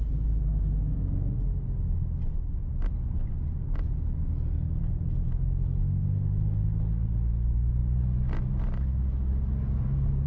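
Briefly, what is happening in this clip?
Turbocharged Subaru flat-four engine heard from inside the cabin while driving, a low rumbling drone whose pitch climbs and drops several times as the car speeds up and eases off.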